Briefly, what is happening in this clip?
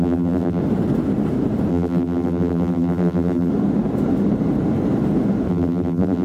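Steady cabin noise inside a Boeing 737-800 rolling on the ground after landing: its CFM56-7B engines running along with the low rumble of the airframe and wheels on the pavement.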